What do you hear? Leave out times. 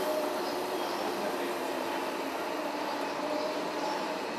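Steady whirring whine of radio-controlled model excavators' motors and hydraulics as they work, with several held tones over a mechanical hum.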